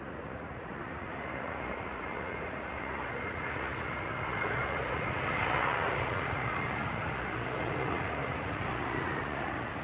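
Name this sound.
jet airliner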